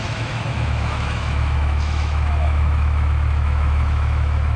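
Fire engines running at the scene: a steady low engine drone that grows louder about a second in and holds, over a wash of outdoor noise.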